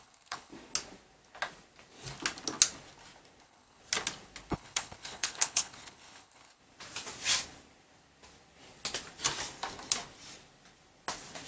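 Irregular light clicks and taps, several half a second in places, with a couple of short rustling scrapes, from hands adjusting and repositioning the camera.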